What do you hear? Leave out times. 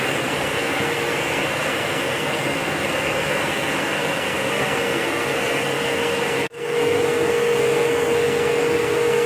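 Steady mechanical hum and hiss of aquarium aeration equipment running.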